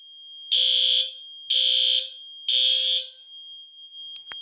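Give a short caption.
Fire alarm horns sounding in alarm in the temporal-three evacuation code.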